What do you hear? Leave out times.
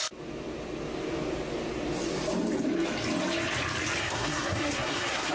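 Corded electric drill running as it bores into floor tile, its motor whine dipping in pitch several times as the bit bites.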